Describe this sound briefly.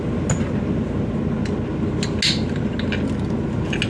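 Metal garlic press squeezing garlic cloves over a stainless steel bowl: scattered light metallic clicks and clinks as the handles close and the crushed garlic is scraped off.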